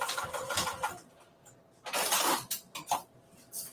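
Juki sewing machine stitching a seam in a steady run of stitches, stopping about a second in. About two seconds in comes a short, loud rustle, then a single click.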